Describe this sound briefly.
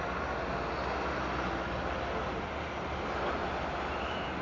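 Steady mechanical noise of ground-handling vehicles and equipment on an airport apron, with a low hum throughout.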